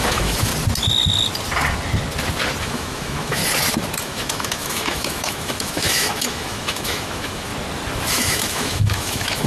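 Socket wrench working on cylinder head bolts: irregular metallic clicks and clinks as the socket is seated and the bolts are turned, with short runs of quick clicking. There is a short high squeak about a second in.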